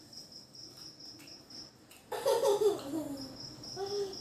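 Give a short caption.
A cricket chirping in fast, even pulses in the background.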